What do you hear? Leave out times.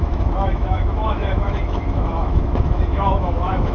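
Steady low rumble of wind buffeting the microphone on a cargo ship's open deck while the ship is underway, with faint, indistinct voices of a group of people.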